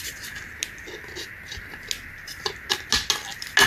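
Plastic action figure and its plastic display base being handled and fitted together: a scatter of light clicks and scrapes, growing busier toward the end, with the loudest click just before the end as the figure is pressed onto its stand.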